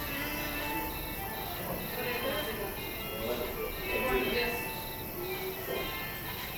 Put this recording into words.
Evening in the summerhouse. Friends are preparing dinner. The radio is playing. Some crickets.